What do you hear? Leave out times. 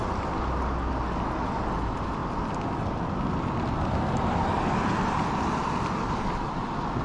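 Steady riding noise from an e-bike moving along a wet road: wind rush on the microphone and tyres on wet pavement, with road traffic. A faint steady whine sits under the noise.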